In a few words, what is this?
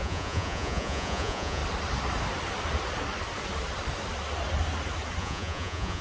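ocean waves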